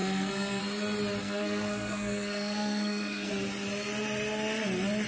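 Chainsaw engine running at a steady high pitch while cutting through a storm-felled tree. About four and a half seconds in, its pitch sags and it drops away.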